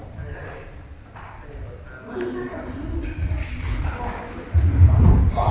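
Indistinct, low voices in a large hall, with loud low thudding that starts about four and a half seconds in.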